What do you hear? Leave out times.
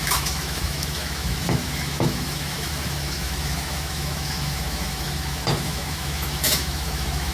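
Gyuto chef's knife tapping and knocking against a cutting board now and then as a flounder is filleted and skinned.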